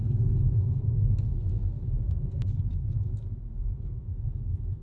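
Low, steady rumble of road and engine noise heard from inside a moving car's cabin, easing off somewhat toward the end.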